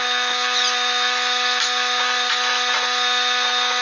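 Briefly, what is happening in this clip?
A forklift engine runs steadily with a low hum.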